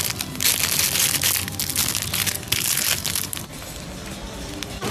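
Plastic-wrapped packs of dry spaghetti crinkling and crackling as they are pulled off a shelf and handled, dying down about a second before the end.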